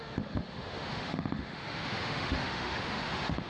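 Aerial fireworks shells bursting: about eight sharp bangs at uneven intervals, some in quick pairs and a short cluster, over a steady wash of noise from the surf.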